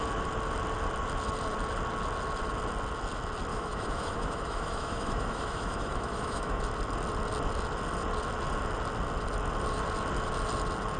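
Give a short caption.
Micro Interceptor RC plane's electric motor and propeller whining steadily, heard from on board with wind rushing and buffeting over the microphone.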